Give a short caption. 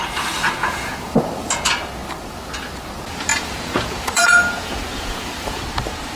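Steel gym-frame parts and tools clinking and knocking together while being handled during assembly.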